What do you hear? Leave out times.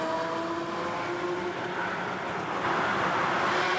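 A Ferrari sports car's engine accelerating hard through the gears several times, each run a rising pitch that drops at the upshift, over tyre and road noise.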